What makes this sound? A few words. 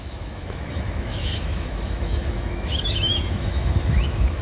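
bird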